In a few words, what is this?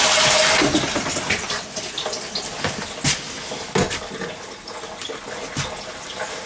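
running water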